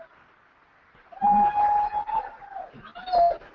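Audience members whooping: a loud held whoop about a second in, and a shorter one near the end.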